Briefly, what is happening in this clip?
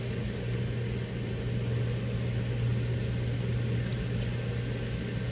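Steady low hum of an idling car, heard from inside the cabin, with a faint even hiss over it.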